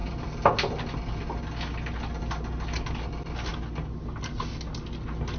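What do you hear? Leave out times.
Kitchen handling sounds: scattered light clicks and knocks of utensils and dishes.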